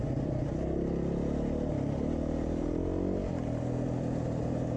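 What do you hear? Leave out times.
Beta 390 RR-S single-cylinder four-stroke dual-sport motorcycle engine running under way, its pitch rising and falling again and again as the throttle opens and closes.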